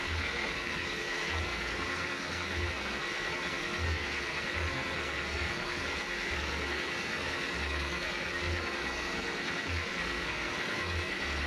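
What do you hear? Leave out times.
Band sawmill running steadily: continuous machine noise with a constant high-pitched tone from the running saw.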